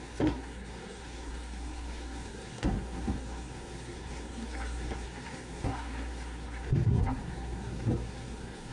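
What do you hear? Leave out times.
A kitchen tap running steadily at the sink.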